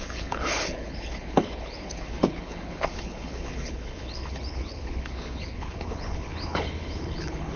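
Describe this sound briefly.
Outdoor ambience.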